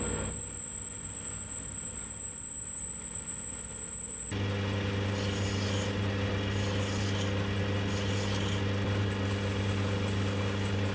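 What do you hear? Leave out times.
Colchester metal lathe running, a steady machine drone with a gear whine.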